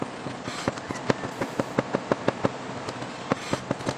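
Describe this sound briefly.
Kitchen knife chopping on a bamboo cutting board, slicing a hotdog into rounds.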